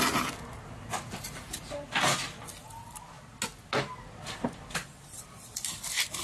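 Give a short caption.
A few knocks as things are handled on a wooden cutting board.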